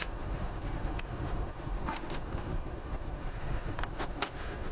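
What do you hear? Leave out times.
Close-miked eating sounds: a fried pastry being picked apart by hand and chewed, a dense run of small crackles and clicks.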